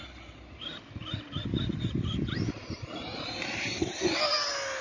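Traxxas X-Maxx 8S RC monster truck's brushless electric motor and drivetrain whining, the pitch rising and falling in short bursts as the throttle is worked, over a low rumble.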